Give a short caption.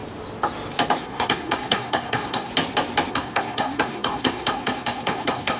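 Steel blade clamped in a roller sharpening jig being stroked back and forth on a coarse diamond sharpening stone.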